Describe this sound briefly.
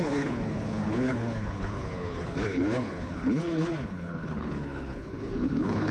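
Off-road racing dirt bike engine, loud and close, revving up and down over and over as the throttle is worked through the course.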